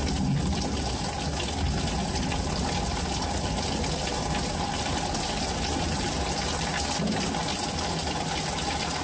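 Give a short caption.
Heavy rain falling steadily.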